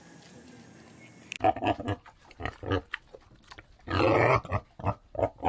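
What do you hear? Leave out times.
Wild boar grunting.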